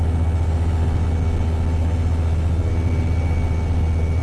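Hi-Max ultralight's engine and propeller running steadily in flight, heard from inside the cockpit as an even drone with a strong low hum.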